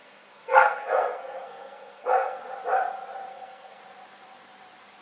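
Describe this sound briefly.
A dog barking in pairs.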